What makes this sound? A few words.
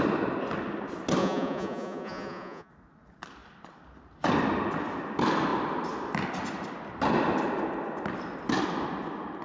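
tennis ball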